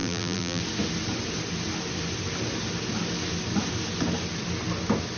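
Blended spice paste sautéing in oil in a frying pan, a steady sizzling hiss, with the spatula scraping and tapping against the pan a few times as it is stirred.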